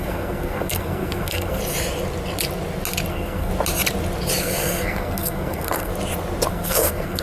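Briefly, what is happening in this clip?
A person slurping and chewing spicy instant noodles, with wet mouth sounds and sharp clicks at irregular intervals over a low steady hum.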